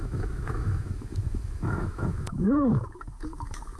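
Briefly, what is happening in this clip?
Underwater water noise heard on a submerged camera: a loud low rumble with gurgling and bubble sweeps, stirred by a diver working the sand.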